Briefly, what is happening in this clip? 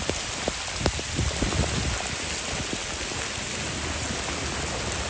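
Heavy rain pouring down onto a flooded street: a steady, even hiss with scattered sharp ticks of drops striking close by.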